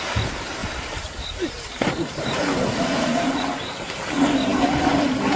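Water churning and splashing as an antelope struggles in a river under attack. In the second half a drawn-out pitched sound comes twice, the second time longer and louder.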